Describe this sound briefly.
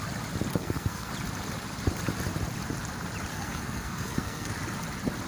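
Small brook running through brush, a steady rush of water with a low wind rumble on the microphone and a few light clicks.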